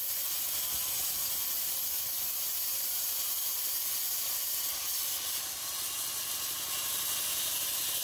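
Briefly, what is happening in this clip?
Sawmill band saw running and cutting through a long teak plank.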